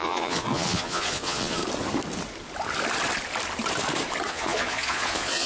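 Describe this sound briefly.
Irregular splashing and sloshing of water in a shallow creek over the trickle of the stream, as a hooked steelhead thrashes while being played and landed.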